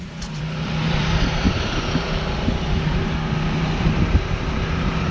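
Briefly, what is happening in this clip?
Stihl RB400 gas pressure washer's engine running steadily under load, with the hiss of the high-pressure water spray from the wand striking house siding.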